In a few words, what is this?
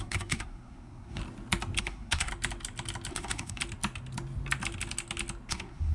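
computer keyboard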